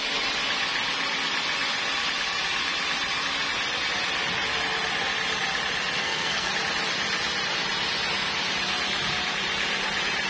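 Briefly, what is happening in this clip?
Band sawmill cutting lengthwise through a bayur (wadang) log: a steady hiss of the blade in the wood over the running machine, holding an even level throughout.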